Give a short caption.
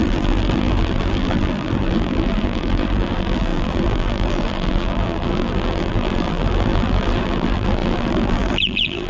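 Steady wind and road noise picked up by a handlebar-mounted action camera on a moving bicycle.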